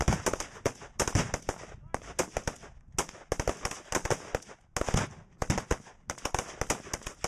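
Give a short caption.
Rapid, overlapping rifle fire from a line of shooters, a near-continuous crackle of shots with booms mixed in from explosive reactive targets detonating downrange.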